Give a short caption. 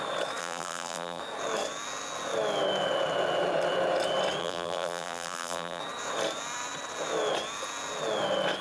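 Hand-held immersion blender running in a stainless steel saucepan, puréeing cooked onions and cherry tomatoes into a tomato sauce. Its high motor whine dips and recovers over and over as the blades bog down in the vegetables, with frequent knocking and rattling.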